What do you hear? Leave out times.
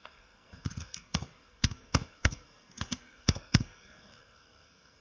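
Typing on a computer keyboard.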